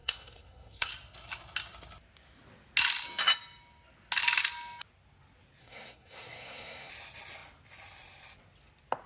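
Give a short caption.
Small metal parts clinking as they are dropped one by one into a stainless steel cup.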